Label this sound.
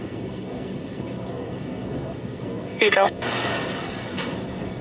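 radio callout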